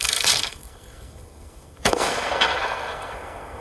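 Over-under shotgun firing one shot at a clay target about two seconds in, a sharp crack whose echo fades over about a second. A shorter, quieter burst of noise comes in the first half-second.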